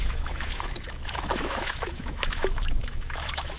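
A hooked speckled trout splashing and thrashing at the water's surface as it is reeled to a kayak and scooped into a landing net, a string of short splashes. A steady low wind rumble sits on the microphone throughout.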